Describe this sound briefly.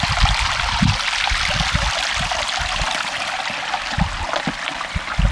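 Small mountain creek trickling and splashing over rocks in a steady rush, with a few low thumps.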